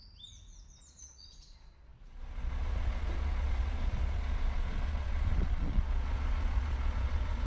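Small songbirds chirping in quick high phrases; about two seconds in, a Liebherr mobile crane's diesel engine takes over, idling with a steady low running sound.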